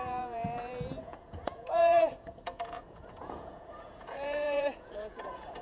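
Young voices shouting three long, drawn-out calls, with a few sharp knocks between them.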